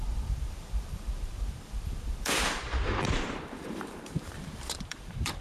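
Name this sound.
rifle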